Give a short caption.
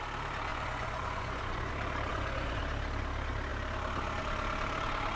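The 1972 Nissan Caravan's 2200cc diesel engine idling steadily at operating temperature.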